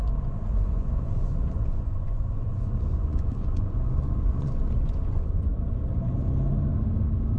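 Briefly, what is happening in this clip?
Steady low rumble of engine and road noise inside a moving Jeep Renegade diesel's cabin.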